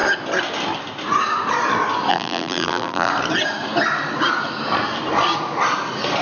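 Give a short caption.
A crowded pen of young domestic pigs grunting and squealing, many voices overlapping without a break, among many short knocks and clicks.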